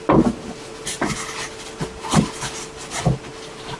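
Someone rummaging while searching for something: a sharp knock about a third of a second in, then a few softer knocks and rustles, over a faint steady hum.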